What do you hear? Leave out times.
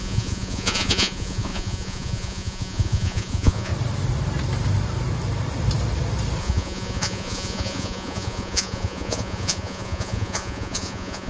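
Metal spatula scraping and clinking against a wok as pad thai rice noodles are stir-fried, with scattered sharp clinks, over the steady low rumble of a gas wok burner.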